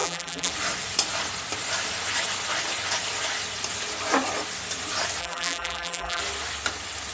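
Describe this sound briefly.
Masala paste sizzling in oil in a kadai while a metal spatula stirs and scrapes it, with a few sharp clicks of the spatula against the pan.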